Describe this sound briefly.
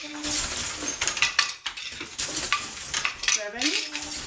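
Wooden floor loom being worked in plain weave: repeated knocks and clatter from the beater and shuttle in a steady working rhythm.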